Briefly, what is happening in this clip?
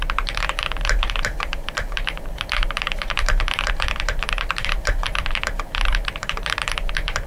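Fast, steady typing on a Wuque Studio Freya Ultra spring- and gasket-mounted custom mechanical keyboard with factory-lubed Cupid linear switches and GMK Tenshi keycaps. Keystrokes come in a dense run.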